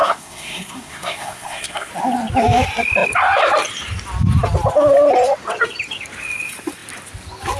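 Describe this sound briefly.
A flock of free-range improved kienyeji chickens (Sasso type), hens and roosters, clucking and calling in short, scattered calls.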